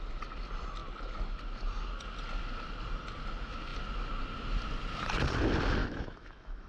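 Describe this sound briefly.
Ocean surf rushing around a paddleboard while wind buffets the board-mounted camera's microphone in a steady low rumble, with a faint steady whistle throughout.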